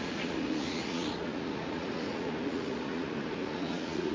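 A steady mechanical drone with a faint hum running through it and no distinct events.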